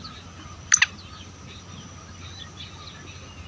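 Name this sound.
francolin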